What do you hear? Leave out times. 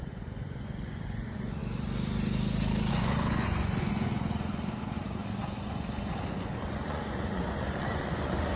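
Road vehicles passing by one after another, each pass swelling and fading.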